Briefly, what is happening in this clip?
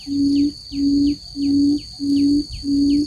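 Buttonquail's low booming call.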